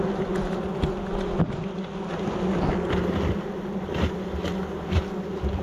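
A swarm of wasps buzzing steadily around their disturbed nest, with a few brief knocks over the buzzing.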